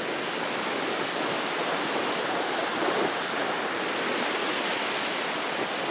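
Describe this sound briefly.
Small sea waves breaking and washing up a sandy beach.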